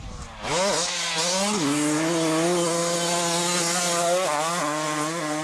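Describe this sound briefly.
2023 KTM 250 SX single-cylinder two-stroke dirt bike engine revving hard through the gears, its pitch climbing and dropping again and again with each shift and throttle chop.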